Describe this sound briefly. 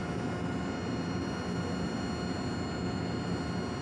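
Steady electrical hum and whine of a stationary Eizan Electric Railway train standing at the platform, with several held tones over a low drone.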